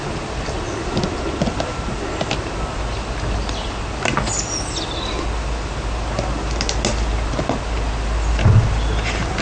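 Scattered sharp clicks and knocks of a small plastic container being nosed, pushed and carried about by a dog, loudest in a cluster about six and a half seconds in and again near the end. Short high bird chirps sound twice behind it.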